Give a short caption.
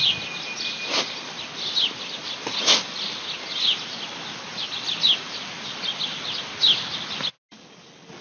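Wild songbirds calling.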